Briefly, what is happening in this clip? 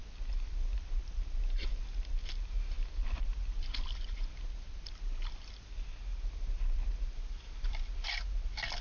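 Digging in wet tidal sand and mud with a short shovel and gloved hands: scattered crunches, scrapes and splashes of water in the hole.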